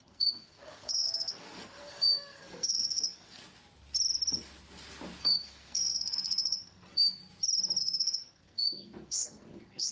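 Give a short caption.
Small songbird calling in rapid-fire 'tembakan' phrases, played as a tutor recording.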